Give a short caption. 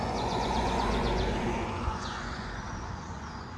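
Small birds chirping in short, quick runs over steady outdoor background noise.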